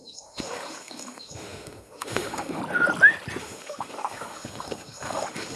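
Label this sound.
water splashing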